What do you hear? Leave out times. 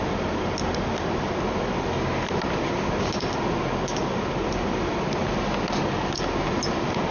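Steady background hiss of a room with about a dozen sharp, irregularly spaced clicks and ticks.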